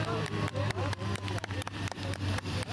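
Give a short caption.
Rallycross saloon cars racing past: engines revving and accelerating, rising and falling in pitch.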